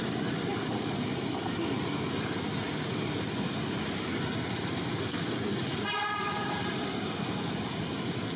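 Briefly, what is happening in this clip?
Outdoor ambience: a steady low rumble of distant traffic.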